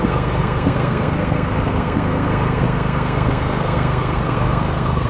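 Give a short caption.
Road-works machinery: an engine running steadily, with a high whine that drops out and returns several times.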